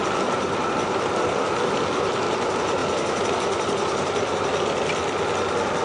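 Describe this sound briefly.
Miniature live-steam train running past: the small steam locomotive draws away while its long train of coaches rolls by on the track, the sound slowly getting quieter.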